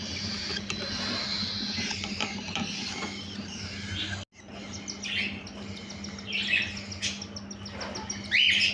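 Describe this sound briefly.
Newly hatched cockatiel chicks begging as the male cockatiel feeds them: high, rapidly repeated raspy chirps in bursts.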